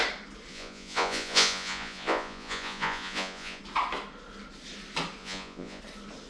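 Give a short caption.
Cardboard packaging and paper being handled: a string of irregular rustles, scrapes and knocks.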